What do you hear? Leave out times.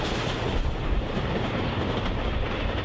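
Amtrak passenger train passing at speed, loud, with a deep rumble and wheels clacking over rail joints.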